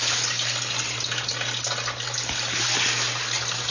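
Water trickling and dripping as fish are tipped from a plastic bag into a tub of water, over a steady low hum.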